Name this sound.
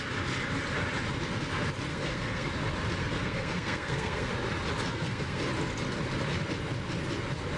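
freight train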